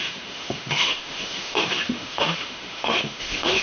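Metal ladle scraping and tossing shredded pork and vegetables around a large iron wok, about six strokes in four seconds, over steady sizzling: a fast stir-fry on high heat.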